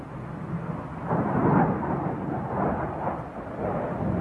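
Jet aircraft rumble from a U-2 spy plane flying overhead, a rough, wavering roar that grows louder about a second in.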